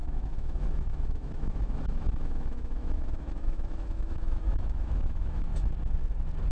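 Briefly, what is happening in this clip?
Mitsubishi Lancer Evo V's turbocharged four-cylinder engine working hard at racing speed, heard from inside the car with the driver's window down. Its note rises and falls with throttle and gear changes over a heavy low rumble of wind through the open window.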